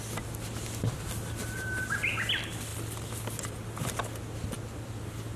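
A Japanese bush warbler sings one hoo-hokekyo phrase about one and a half seconds in: a steady whistled note, then quick rising notes. A sharp click comes about half a second in and another about three and a half seconds in, over a steady low hum.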